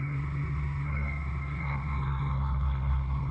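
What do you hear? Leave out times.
Motorcycle engine running steadily at road speed, heard from on board.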